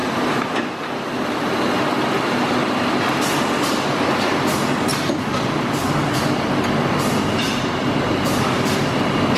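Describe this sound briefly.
Tromp/Autobake cupcake and muffin production line running: a steady machine hum with frequent irregular clicks and clatter from the conveyors.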